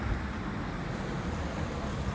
Sound effects > Vehicles
bus1 decelerate to stop
A bus decelerated on an almost-winter day. The sound was recorded in Hervanta, Tampere, using the built-in microphone of the Samsung Galaxy S21 FE. No special grea was used besides that; the recorder just simply tried his best to prevent noise. The sound was recorded to be used as a sample for a binary audio classification project.
field-recording, Tram